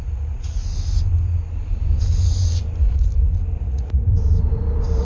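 Aerosol spray paint can hissing in several short bursts, each about half a second, over a steady low rumble.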